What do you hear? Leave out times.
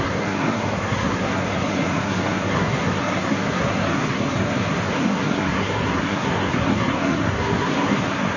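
World WD102PRO rice combine harvester running steadily while cutting rice: a continuous engine and machinery drone with a low hum.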